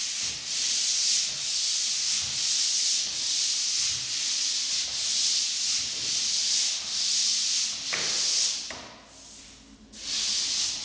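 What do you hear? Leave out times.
Drywall pole sander's abrasive head scraping back and forth across the joint compound of a drywall ceiling in steady, rhythmic strokes.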